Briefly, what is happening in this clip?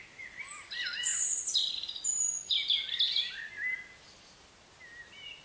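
Small birds chirping and twittering, quick high notes in clusters with short lulls between.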